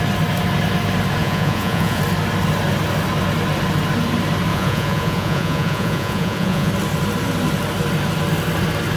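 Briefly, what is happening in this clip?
Sliced onions sizzling as they fry in oil in a steel pot.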